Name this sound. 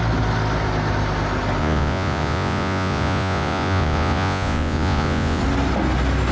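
truck engine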